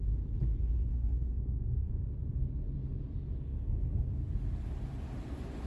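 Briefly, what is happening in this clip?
Low rumble of a car driving on wet roads, heard from inside the cabin.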